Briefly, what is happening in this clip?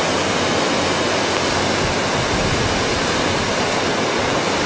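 Rushing river water: a steady, even rush that does not change.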